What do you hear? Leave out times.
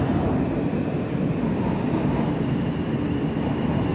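New York City Subway M train running through a tunnel and into a station: a steady rumble of wheels on rails.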